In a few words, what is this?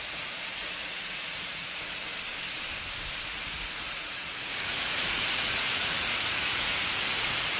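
waterfall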